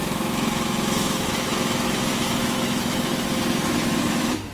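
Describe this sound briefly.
iRobot Roomba e5 robot vacuum running, its vacuum and brush motors giving a steady hum as it drives back onto its charging dock.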